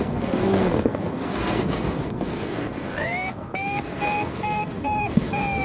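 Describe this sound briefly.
Airflow rushing over the microphone of a paraglider in flight, with a variometer beeping.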